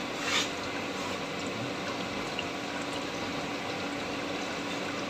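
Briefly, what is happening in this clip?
Used engine oil trickling steadily out from around the oil filter, with a faint steady hum underneath.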